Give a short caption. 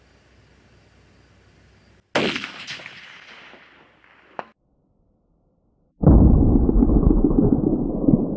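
A single cold-bore shot from a 6XC rifle with a clamp-on muzzle brake.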